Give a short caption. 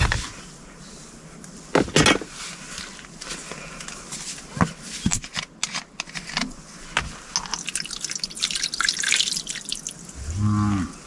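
Scattered clicks and knocks of a metal frying pan and raw chicken pieces being handled on a plastic cutting board.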